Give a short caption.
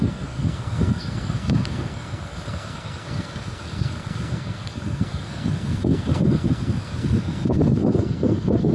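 Wind buffeting the microphone in irregular gusts.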